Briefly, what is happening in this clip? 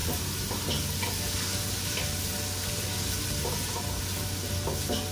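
Chopped onion and garlic sizzling in hot oil in a pot on a gas stove while being sautéed, stirred with a spoon that scrapes and knocks against the pot a few times.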